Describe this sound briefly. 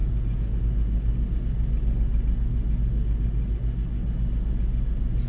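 Steady low rumble with a constant hum, the running equipment of a lampworking studio.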